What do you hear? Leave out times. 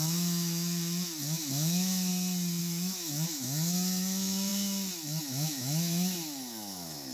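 Two-stroke chainsaw cutting through a log at high revs, its pitch sagging briefly again and again as the chain bites into the wood.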